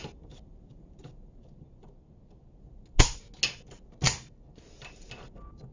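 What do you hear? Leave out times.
Mole grips (locking pliers) being worked by hand, snapping shut and released: several separate sharp clicks.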